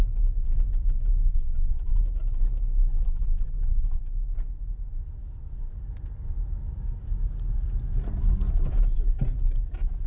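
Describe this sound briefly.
Steady low rumble of a car driving, heard from inside the cabin: road and engine noise, heaviest in the deep bass.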